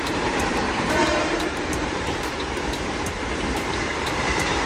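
Mumbai Western Railway electric local train arriving along the platform, its rumble and wheel clatter over the rail joints slowly growing louder, with a short faint horn note about one and a half seconds in.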